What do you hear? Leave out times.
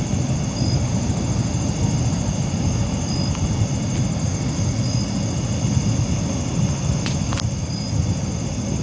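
Crickets and other night insects trilling steadily in several high pitches.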